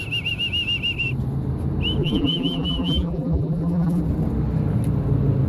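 Two quick runs of short, rising whistled notes, about eight and then six, evenly repeated at one high pitch, over a steady low rumble.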